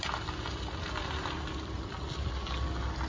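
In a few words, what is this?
ambience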